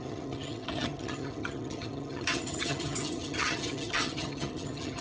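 A person chewing a mouthful of bagel sandwich with the mouth closed: soft, wet mouth clicks and smacks come several times, most of them in the second half, over a steady low hum.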